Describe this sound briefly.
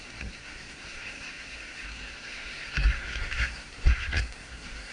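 Wind buffeting a helmet-mounted camera's microphone during a run down a packed-snow ski slope, in uneven gusts of deep rumble with the hiss of snow scraping under the rider.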